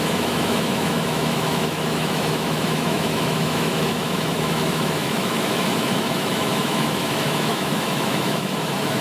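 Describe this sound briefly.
Cessna's piston engine and propeller droning inside the cockpit over a steady rush of air.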